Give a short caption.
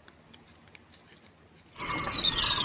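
Insects droning steadily at a high pitch.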